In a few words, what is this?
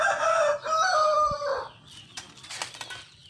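rooster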